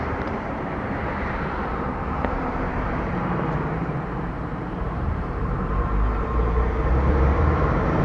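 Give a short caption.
Road traffic.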